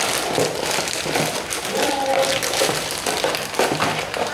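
Crinkling of a plastic toy wrapper and handling of a cardboard Happy Meal box, a continuous crackle with many small clicks and taps.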